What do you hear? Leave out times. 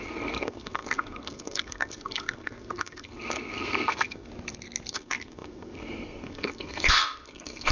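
Bubble gum chewed close to the microphone with soft wet mouth sounds and small clicks.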